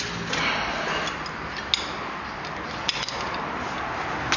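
Metal hand tools clinking as a long breaker bar and sockets are handled and picked up off the floor, a few sharp clinks, two close together about three seconds in and two more near the end, over steady rustling handling noise.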